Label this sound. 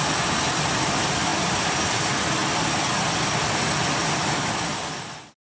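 turboprop engine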